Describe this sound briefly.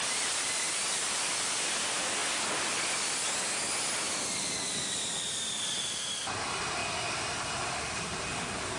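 F-35B fighter jet's F135 turbofan engine.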